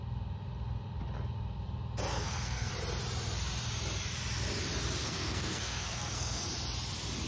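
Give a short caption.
Compressed-air gravity-feed spray gun spraying paint.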